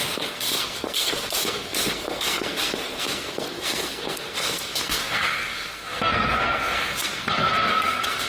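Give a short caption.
Heavy strongman sandbags and barrels thudding down onto the floor again and again during a timed loading run, between quick heavy footsteps.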